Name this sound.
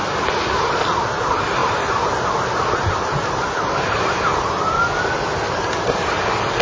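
outdoor ambience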